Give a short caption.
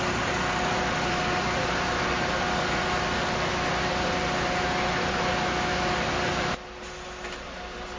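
Fire engines' diesel engines running steadily, a loud even drone with a few steady tones.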